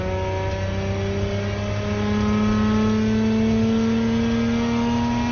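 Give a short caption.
Hyundai Coupe's engine running under load, its note climbing slowly and steadily in pitch as the car accelerates.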